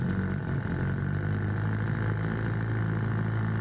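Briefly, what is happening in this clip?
Clicks and knocks.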